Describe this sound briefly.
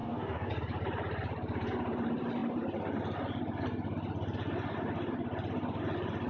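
The 3.5-horsepower lawn mower engine of a homemade 12-volt generator idling steadily. It is belt-driving an alternator that is charging a battery bank.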